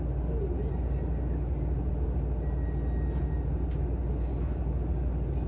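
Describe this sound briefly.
Steady low rumble of an ET122 diesel railcar running at speed, heard from inside the car, with a few faint clicks.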